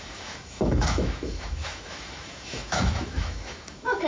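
Two dull thuds about two seconds apart: tennis balls being thrown and landing.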